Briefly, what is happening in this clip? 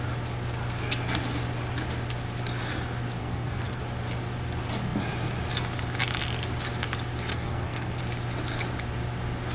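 Hemp twine pulled tight and wound around a paper shell casing while spiking it.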